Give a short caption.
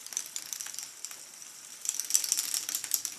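A motor-driven K'NEX inverted helix ball lift running: plastic parts and balls rattle with rapid, continuous clicking much like typing.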